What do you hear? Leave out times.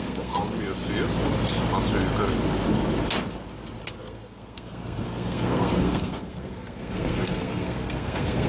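Hail and heavy rain drumming on a minibus's roof and windscreen, heard from inside the cabin, with a steady low running sound underneath.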